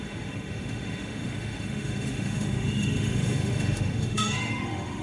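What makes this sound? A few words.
crossing alarm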